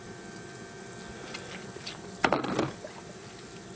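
Fresh water running steadily through a hose into a motorhome's tank. About two and a half seconds in comes a short loud clatter, as a portable toilet cassette is set down on the concrete.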